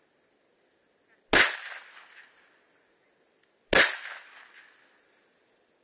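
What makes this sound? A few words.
rifle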